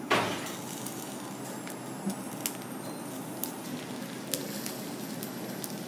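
Mahi mahi (dolphinfish) pieces grilling on a wire rack over glowing heating elements: a steady low sizzle with scattered sharp pops and crackles as juices drip onto the heat. A louder sharp crackle with a brief hiss comes about half a second in.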